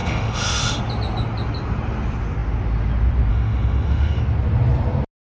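A bird calls with a short bright call about half a second in, then a quick run of five or six short high chirps, and two fainter notes near four seconds, over a steady low outdoor rumble. The sound cuts off abruptly a little after five seconds.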